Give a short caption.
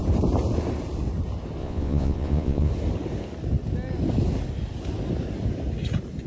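Wind rushing over the microphone while moving fast downhill, mixed with the hiss and scrape of riding over packed groomed snow.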